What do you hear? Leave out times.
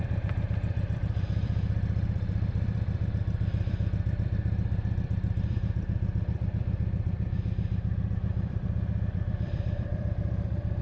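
Keeway V Cruise 125's V-twin engine cold-started.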